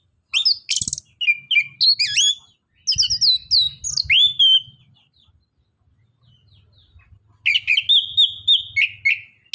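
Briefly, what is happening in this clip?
Chestnut-capped thrush (anis kembang) singing in rapid runs of varied high chattering and whistled notes.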